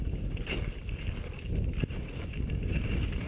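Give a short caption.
Wind buffeting a head-mounted action camera's microphone while skiing downhill, a steady low rushing with rapid flutter, with the skis sliding over packed snow underneath.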